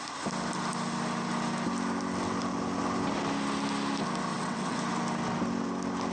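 KTM Super Duke GT V-twin motorcycle engine running at a steady cruising speed under rushing wind noise, its drone changing pitch every second or so, with raindrops ticking against the camera.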